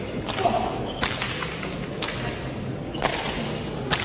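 Sharp cracks of a hard hand-pelota ball in a rally, struck by the players' hands and smacking off the fronton's wall and floor, about five in all, roughly one a second.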